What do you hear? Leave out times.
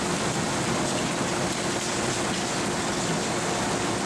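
Onion top-tailer machine running: a steady, dense rattle of many onions tumbling across the machine bed, with a steady motor hum underneath.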